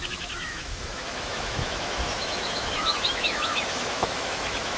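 Birds chirping in several runs of quick, repeated high notes, over a steady wash of outdoor background noise.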